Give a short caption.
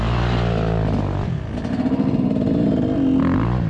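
Dirt bike engines revving hard, the pitch climbing and dropping as the throttle is worked, heard from on board the rider's own bike.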